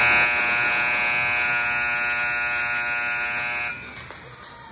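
Scoreboard buzzer sounding one long, steady note for about four seconds, then cutting off.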